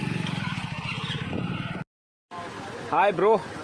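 A motorcycle engine running steadily with a fine, even pulse for about two seconds, cut off abruptly; after a short silence a man gives a couple of brief vocal calls.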